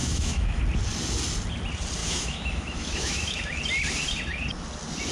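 Lead airgun pellets and slugs rolling back and forth inside a cloth towel, a soft rattling hiss with each rock of the towel a little more than once a second, drying and polishing them. Birds chirp briefly about two and a half to three and a half seconds in.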